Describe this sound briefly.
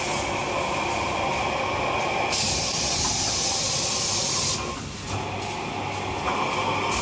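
Automated tissue-paper packaging machinery running steadily.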